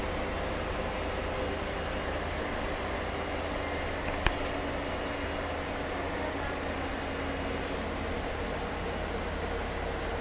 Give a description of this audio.
Recording of a bus ride. Recorded with Olympus LS-P4.